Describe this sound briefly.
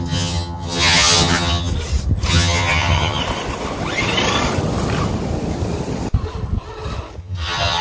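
Electric motor and gears of an RC rock-crawler truck whining, the pitch rising and falling as the throttle is worked, over a steady low rumble.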